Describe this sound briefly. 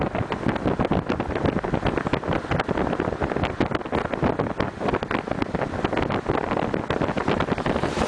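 Wind buffeting the microphone over the steady road and engine noise of a moving car, heard from inside the cabin.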